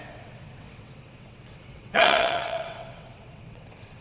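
One loud kiai shout from a young taekwondo student about two seconds in, with an echo trailing off after it.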